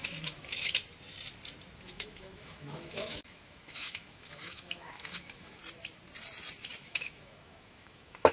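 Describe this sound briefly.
Irregular crisp strokes of a blade cutting and peeling by hand, as chicken meat and vegetables are cut up.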